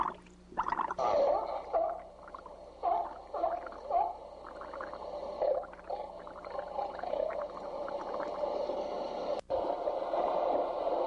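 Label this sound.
dolphin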